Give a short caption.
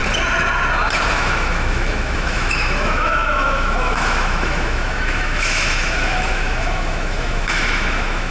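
Badminton rackets striking a shuttlecock in a doubles rally.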